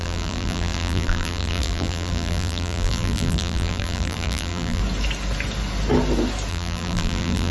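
Zucchini fritters shallow-frying in oil in a pan: a faint, steady sizzle with many small crackles and pops. A short thump about five and a half seconds in.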